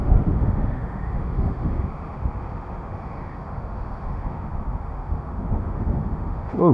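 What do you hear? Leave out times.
Small battery-powered RC car's electric motor whining faintly, rising and falling in pitch as the throttle is worked, over a steady low rumble of wind on the microphone.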